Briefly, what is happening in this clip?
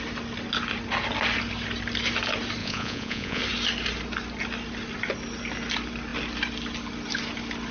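Close-up eating sounds of two people eating pizza and fried chicken: chewing and biting, with scattered short wet mouth clicks, over a steady low hum.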